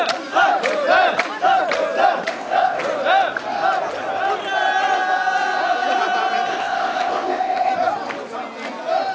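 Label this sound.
crowd chanting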